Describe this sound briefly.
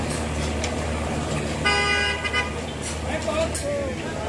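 Vehicle horns tooting on a crowded street.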